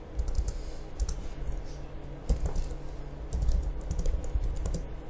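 Computer keyboard typing: an uneven run of keystrokes as a line of text is typed.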